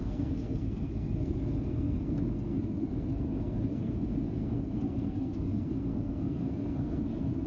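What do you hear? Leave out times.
Steady low rumble inside the cabin of a Boeing 737-800 rolling along the ground after landing, its CFM56 engines running evenly with no change in thrust.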